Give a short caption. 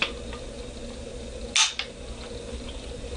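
Handling noises of a rifle and a soft gun case: scattered sharp clicks and knocks.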